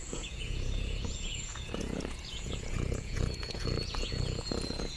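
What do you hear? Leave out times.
A cat chewing and smacking on sliced meat right at a close microphone: a continuous run of wet clicks and soft low thumps.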